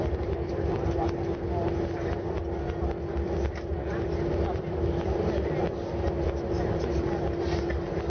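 Airliner cabin noise during the landing rollout: a steady low rumble of engines and runway with one held hum running through it.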